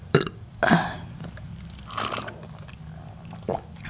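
A person burps about a second in, after drinking milk, amid a few small clicks.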